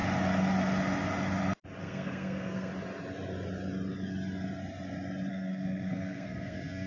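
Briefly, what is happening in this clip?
Kubota DC-70 PRO combine harvester running at work: a steady diesel engine drone mixed with the noise of the threshing machinery, over a low hum that swells and eases in a slow pulse.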